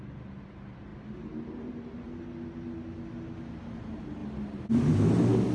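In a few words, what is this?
vehicle engine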